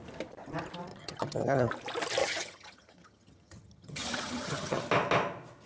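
Water pouring and splashing in a large tub, in two spells: a short one about one and a half seconds in and a longer one near the end.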